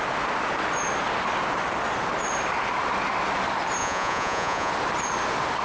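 Outdoor countryside ambience: a steady hiss with a small bird giving short, high, thin calls, six of them, about one every second or so.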